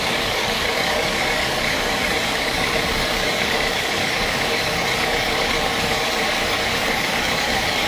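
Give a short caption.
Large horizontal band sawmill running steadily as its band blade saws lengthwise through a teak log.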